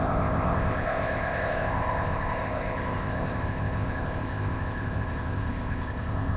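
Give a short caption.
Massey Ferguson 385 tractor's diesel engine running steadily as it pulls a laser land-leveler bucket across the field, slowly growing fainter as the tractor moves away.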